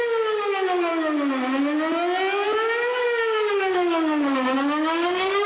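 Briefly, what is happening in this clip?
Outdoor tornado warning siren wailing.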